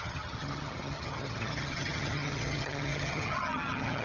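A low, steady vehicle engine rumble that grows louder, with one sharp click about three seconds in.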